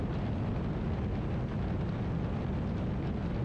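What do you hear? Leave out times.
Mercury 60R outboard motor running steadily at speed on a small tunnel-hull boat, mixed with rushing water and wind buffeting the microphone. The sound holds level, with no change in engine pitch.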